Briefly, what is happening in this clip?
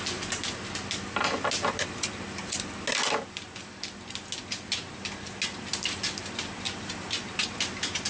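Hands pulling apart and handling a tangle of frayed fibre trim and small craft pieces on a cutting mat.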